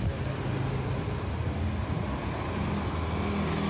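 Airbus A320neo's CFM LEAP-1A turbofan engines heard from the ground as a steady, distant jet rumble with a low hum as the airliner passes overhead. Two light knocks near the start.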